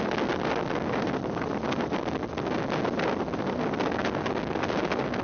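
Strong gusty storm wind buffeting the microphone: loud, continuous rushing and rumbling with irregular gust hits.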